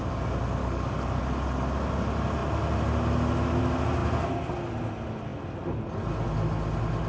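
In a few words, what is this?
bus engine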